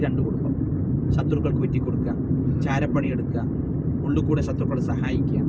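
Steady engine and road noise inside a moving car's cabin, with a person talking in short snatches over it.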